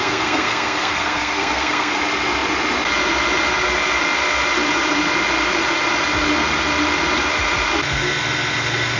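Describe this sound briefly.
Creality Ender 3 FDM 3D printers running a PLA print: cooling fans whirring steadily while the stepper motors whine and warble as the print head moves.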